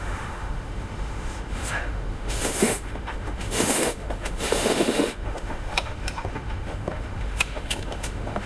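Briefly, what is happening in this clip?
Close-miked eating.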